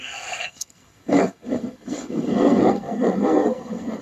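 A scraper blade scraping sticky, tar-like residue of old insulation off the painted steel floor of a Sprinter van. A short scrape comes near the start, then a rough, continuous scrape starts a little over a second in.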